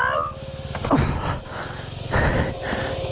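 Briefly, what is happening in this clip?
Single-cylinder KTM 690 Enduro engine idling with a fast, even low pulse.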